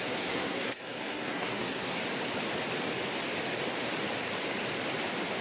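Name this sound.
stream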